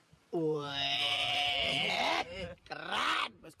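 A man's drawn-out, strained vocal cry starting about half a second in and held at a steady pitch for about two seconds, followed by shorter wavering vocal sounds.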